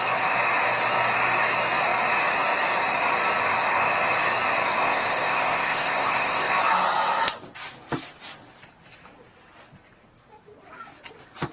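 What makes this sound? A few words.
heat gun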